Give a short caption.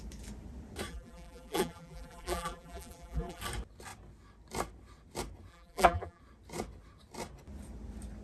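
Mandarin peel being worked on a wooden cutting board, heard as irregular sharp clicks and taps.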